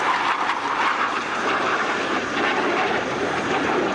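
Blue Angels F/A-18 Hornet jet flying past, the steady loud roar of its twin General Electric F404 turbofan engines.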